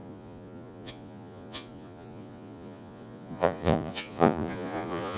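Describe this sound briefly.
Plastic parts of a compost tumbler being handled during assembly: scattered single knocks and clicks.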